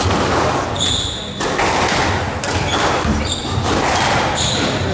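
Squash rally: the ball cracking off racquets and the court walls in sharp irregular strikes, with court shoes squeaking on the hardwood floor about a second in and again near the end.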